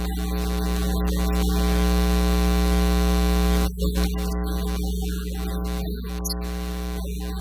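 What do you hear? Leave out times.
Loud, steady electrical mains hum with a stack of overtones, swelling slightly in level now and then.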